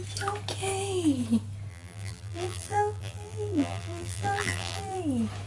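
Guinea pig squealing as it is put into bath water: a string of short, pitched squeals, several of them sliding down in pitch at the end, in distress at the bath. Water splashes in the tub around its legs, most noticeably at the start and about halfway through.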